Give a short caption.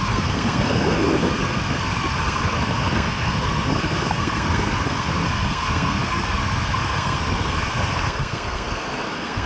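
Steady rushing noise of flowing or falling water.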